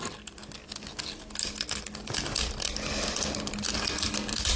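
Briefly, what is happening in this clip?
Plastic clicking and rattling of a small transformable toy robot figure being pushed and folded by hand, its joints and panels snapping into place.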